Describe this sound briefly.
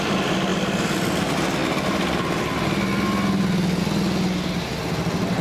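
Procession of vintage motorcycles and scooters riding past slowly, many small engines running together. Individual engine pitches rise and fall as machines pass.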